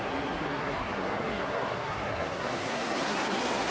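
Steady rush of flowing stream water, growing louder about three seconds in.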